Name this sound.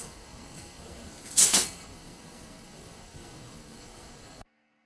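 clatter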